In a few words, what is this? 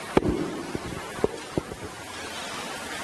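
knock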